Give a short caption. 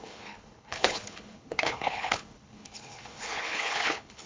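Stiff leather being handled and unfolded: irregular rustles and scuffs as leather flaps slide over one another and across a wooden tabletop, with a few soft taps.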